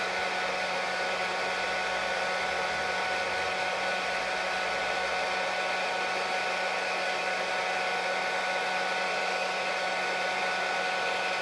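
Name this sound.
hair dryer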